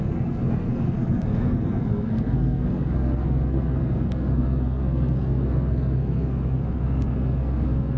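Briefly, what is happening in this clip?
Claas Dominator 208 combine harvester running steadily at working speed as its unloading auger pours sunflower seed into a trailer.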